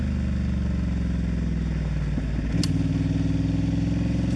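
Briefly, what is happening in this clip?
Honda Transalp XL750's parallel-twin engine running on the move, its pitch repeatedly rising and falling as the throttle is opened and closed.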